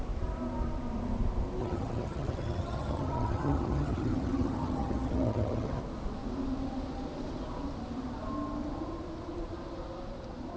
A fourth infiltration tunnel was discovered on 3 March 1990, north of Haean town in the former Punchbowl battlefield. The tunnel's dimensions are 2 by 2 m (7 by 7 feet), and it is 145 metres (476 ft) deep.
1. Water dripping within the tunnel 2. Narrow gauge railway cart inside the tunnel 3. Propaganda broadcast heard braodcasting from North Korea into the Punchbowl Valley